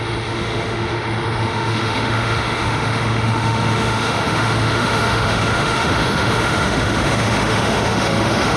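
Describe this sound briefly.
Diesel rail grinder running steadily on the tracks.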